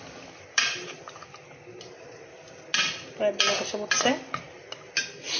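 Spoon stirring chicken-and-potato curry in an aluminium pot, clinking and scraping against the pot's side. There is a single knock about half a second in, then a quick run of knocks and scrapes from about two and a half seconds in.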